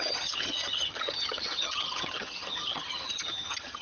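Close-up eating sounds: crisp crunching and small wet mouth clicks as raw cucumber and green papaya salad are chewed, many irregular sharp crunches. Faint high thin bird calls run behind.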